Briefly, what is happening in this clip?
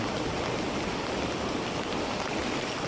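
Steady rushing of flowing water, with a few faint drip-like ticks scattered through it.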